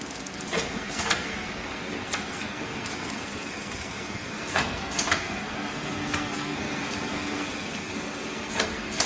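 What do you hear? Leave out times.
MC Pak vertical form-fill-seal packaging machine for liquids running with a steady hum.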